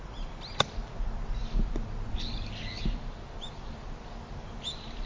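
A single sharp click of a golf club striking the ball on a short chip shot about half a second in, with birds chirping throughout.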